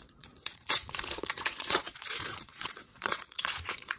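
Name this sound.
foil wrapper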